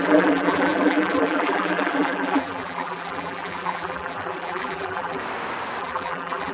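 Subway train running on the elevated track overhead: a rumble with a steady whine in it, which cuts off abruptly about two seconds in. After that, the steady rush of a shallow stream flowing over stones.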